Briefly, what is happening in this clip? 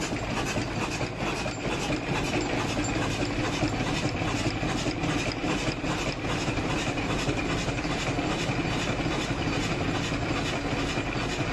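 Brons stationary diesel engine running steadily, with a fast, even mechanical beat from its firing and valve gear.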